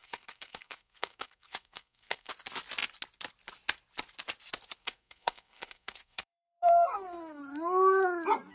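Quick, irregular clicking paw steps of a running dog. About six and a half seconds in, the dog howls twice: two drawn-out, wavering calls, the first sliding down and back up.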